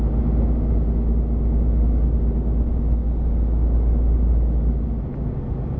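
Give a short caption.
MAN Lion's City 12C city bus's engine running under way, a steady low drone with a Voith automatic gearbox.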